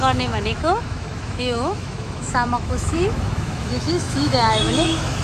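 People's voices in short stretches of talk over a steady rumble of street traffic.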